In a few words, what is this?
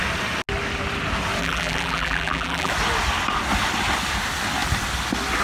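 frying chicken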